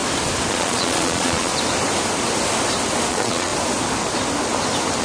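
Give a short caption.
Steady outdoor hiss of wind, even and unbroken, with a few faint short high chirps now and then.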